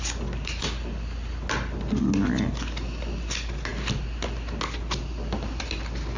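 Tarot cards being drawn from decks and laid down on a wooden table: a quiet string of short, sharp card taps and slides at irregular intervals.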